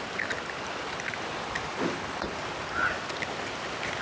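Eggs being cracked against the rim of a steel mixing bowl, with one sharp crack about two and a half seconds in and a few lighter taps, over a steady background hiss.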